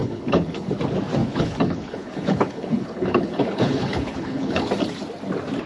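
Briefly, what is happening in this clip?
Water splashing and slapping against a small fishing boat's hull, with irregular knocks and rattles.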